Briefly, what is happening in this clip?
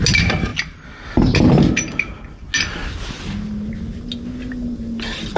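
Irregular metal clunks, thunks and clinks of hand work on a tractor.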